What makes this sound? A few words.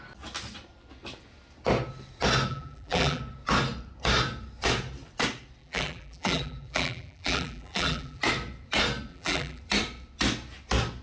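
meat chopping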